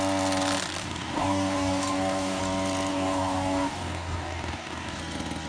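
Small petrol engine of a grass-cutting machine running. It is revved up twice, for about a second and then for about two and a half seconds, and drops back to a lower, steady speed between and after.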